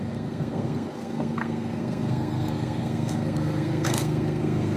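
An engine running steadily, picking up slightly about two and a half seconds in, with a single sharp knock about four seconds in.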